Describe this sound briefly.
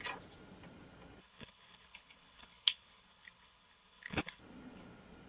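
A handful of small, sharp clicks from hands handling a blade-type DC circuit breaker and alligator-clip test leads.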